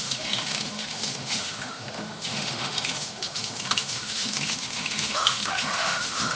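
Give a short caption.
Kitchen tap running steadily into a stainless steel sink.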